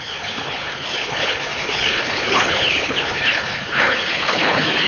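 A flock of seabirds calling over the water, many short arching calls overlapping throughout, over a steady hiss of wind and surf.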